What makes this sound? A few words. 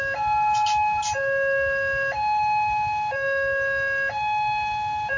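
level crossing siren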